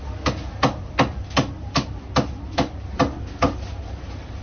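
Cleaver chopping roast duck on a thick round wooden chopping block: a run of about eleven sharp, evenly spaced strikes, roughly two and a half a second, stopping a little after three and a half seconds in.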